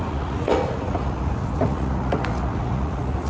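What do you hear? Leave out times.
Forklift engine running with a steady low rumble.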